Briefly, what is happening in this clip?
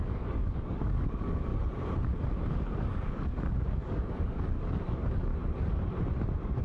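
Steady wind rush on the microphone of a moving scooter, a low rumble over the scooter's engine and road noise.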